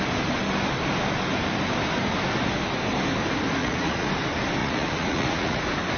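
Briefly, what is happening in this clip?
Loud, steady rushing roar of a muddy flash-flood torrent pouring down an eroding hillside.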